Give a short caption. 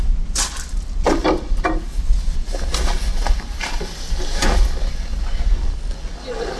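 Several knocks and rustles from a person climbing into a car seat, heard over a steady low rumble.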